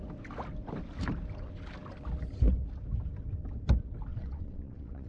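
Water slapping against a kayak hull on choppy water, with wind buffeting the microphone. Two sharp knocks come about halfway through and about three and a half seconds in.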